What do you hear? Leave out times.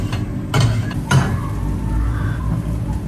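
A metal fork stirring and scraping scrambled egg in a stainless steel frying pan, with about half a dozen sharp, irregular clinks of the fork against the pan.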